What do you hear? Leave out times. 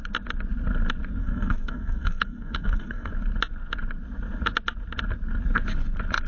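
Bicycle ridden along a dirt trail, heard through a GoPro camera's microphone: a steady low wind rumble, with frequent small clicks and knocks as the bike jolts over the trail surface.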